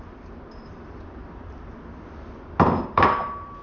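Two sharp knocks of kitchenware against the slow cooker's ceramic crock, about half a second apart, the second leaving a brief ringing tone.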